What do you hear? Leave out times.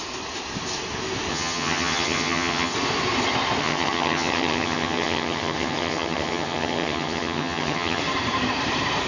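A Kolkata suburban electric multiple unit (EMU) train passing close by: a steady rumble of wheels on rail with scattered clicks over the rail joints.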